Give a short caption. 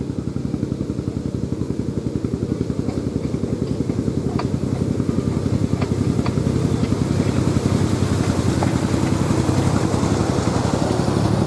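Miniature railway diesel-hydraulic locomotive approaching and running past, its engine hum growing steadily louder.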